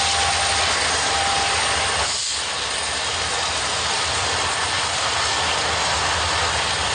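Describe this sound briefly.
Freight train's diesel locomotives, Norfolk Southern and Canadian National units, passing close by with their engines working hard. Steady engine tones sit over a heavy rumble that grows louder as the units go by.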